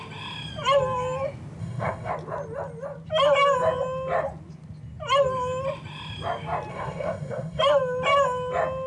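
Dog barking and howling in about six bursts of short, pitched yelping calls.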